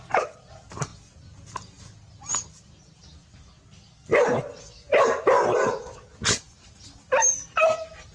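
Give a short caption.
Dogs barking in alarm at a snake.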